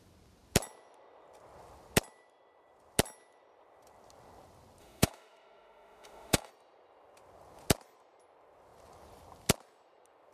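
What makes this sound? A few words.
pistol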